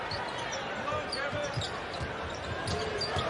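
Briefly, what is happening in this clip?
A basketball dribbled on a hardwood court.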